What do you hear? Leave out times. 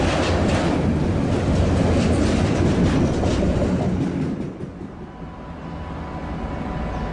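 Container freight train rolling past: a steady rumble of wagons with wheels clicking over the rail joints.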